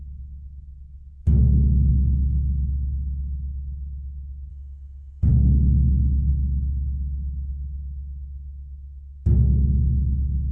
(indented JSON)
{
  "title": "Moyeuvre-Grande, France - Doors",
  "date": "2016-11-12 15:05:00",
  "description": "Playing with 3 different metallic doors, in the underground mine. Doors are coupled because it's an access to 3 tunnels beginning from here.",
  "latitude": "49.25",
  "longitude": "6.05",
  "altitude": "215",
  "timezone": "Europe/Paris"
}